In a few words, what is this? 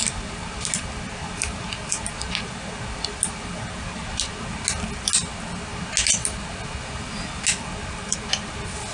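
piping bag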